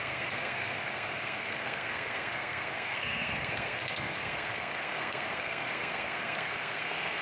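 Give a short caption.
Heavy rain falling steadily.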